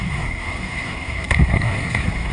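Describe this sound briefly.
Steady low rumble of a sport-fishing boat on the water.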